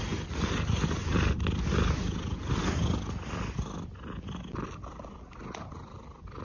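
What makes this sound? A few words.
cat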